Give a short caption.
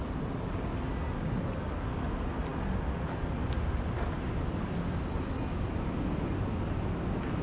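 Steady city street ambience: a constant low rumble of road traffic.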